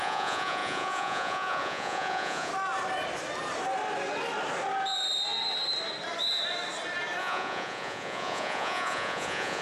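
Voices of spectators and coaches shouting and talking over each other in a gymnasium. A high steady tone sounds for about a second around the middle, then again briefly just after.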